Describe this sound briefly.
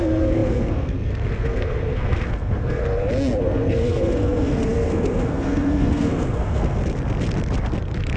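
Dirt bike engine at race pace.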